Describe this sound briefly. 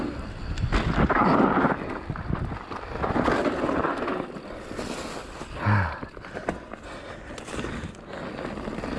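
Mountain bike ride down a dry dirt singletrack: tyres rolling and crunching over dirt and dead leaves, with repeated knocks and rattles as the bike hits bumps, and low wind rumble on the microphone that swells with speed.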